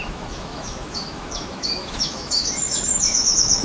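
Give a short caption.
Songbirds singing in the trees.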